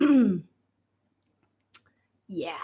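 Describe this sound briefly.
A woman clearing her throat: two short voiced bursts falling in pitch.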